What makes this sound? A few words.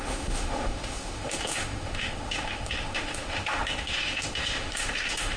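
frying seeds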